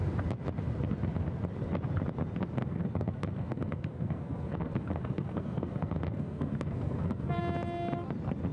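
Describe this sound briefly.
Strong wind buffeting the microphone: a steady low rumble with scattered crackles.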